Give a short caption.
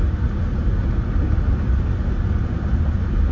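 A car rolling along a gravel lane: a steady low rumble of tyres and engine.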